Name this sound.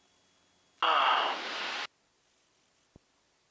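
aircraft radio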